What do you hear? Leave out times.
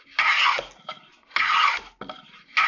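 A small hand tool scraping and rasping on hardwood in repeated strokes.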